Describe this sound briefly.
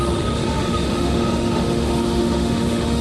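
Hydraulic scrap-metal baler's power unit running steadily: an even motor-and-pump hum carrying several constant tones, with no pressing strokes or impacts.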